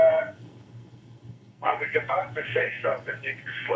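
Men talking over a telephone line, the sound thin and cut off at the top: one short drawn-out word at the start, a pause, then continuous talk from about two seconds in.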